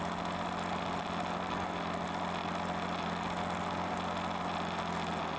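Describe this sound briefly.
Allis-Chalmers WD45 tractor's six-cylinder diesel engine running steadily under load while pulling a rollover plow.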